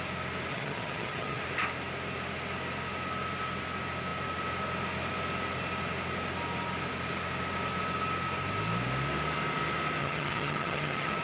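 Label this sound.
jet engine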